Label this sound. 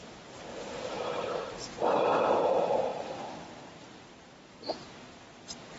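sigh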